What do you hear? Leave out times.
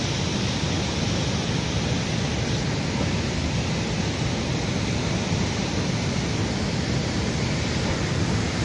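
A muddy river in flood, rain-swollen and carrying rock and silt, rushing past as a steady, unbroken noise of torrenting water.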